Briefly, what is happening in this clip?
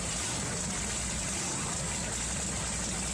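Several big cruiser motorcycle engines running steadily at low speed as the bikes pull slowly out one after another.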